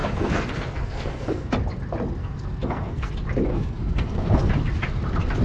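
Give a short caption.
Wind rumbling on the microphone, with water lapping and slapping irregularly against an aluminum john boat's hull as it is handled in the shallows.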